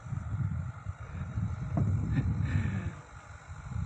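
Low, uneven rumble of a fishing boat's engine running, with a single sharp knock about two seconds in.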